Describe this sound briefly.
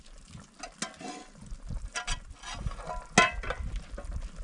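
Cooking sounds: scattered clicks and knocks of utensils and vessels being handled.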